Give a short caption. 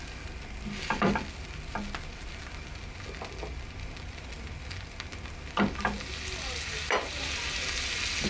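Egg and vegetable mixture frying in butter in a rectangular nonstick pan, with short clicks and taps of a spatula against the pan throughout.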